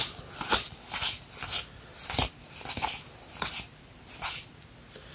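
Trading cards being slid one behind another in the hand, a string of faint, short swishes about two a second.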